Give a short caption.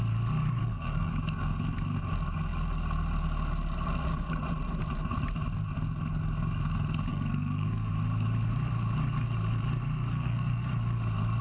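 Motorcycle engine running steadily under way on a dirt track.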